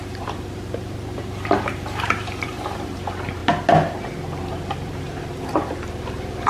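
A silicone spatula stirring sodium hydroxide into a lye-water solution in a plastic container, with a few light knocks and scrapes against the container, the sharpest about four seconds in and near the end.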